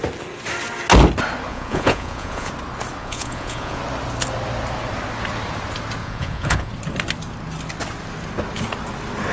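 Car doors heard from inside the cabin: a heavy door thump about a second in, then scattered lighter clicks and knocks and another sharp knock past the middle, as someone gets into the car, over a low steady hum.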